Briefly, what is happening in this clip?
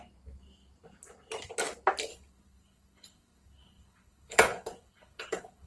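Hammerhead Flanker 1000 spinning reel and its metal spare spool clinking and knocking as they are handled and set down on a table: a string of irregular sharp knocks.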